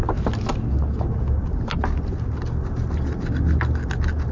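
Scattered light clicks and ticks as a knife scores a whole white perch held in a clear plastic clamshell tray, over a steady low rumble.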